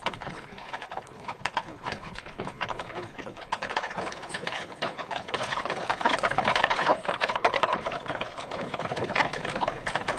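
A donkey's hooves and a group's footsteps crunching on a wet gravel lane as the donkey cart rolls along: a dense run of clicks and crunches, louder about halfway through.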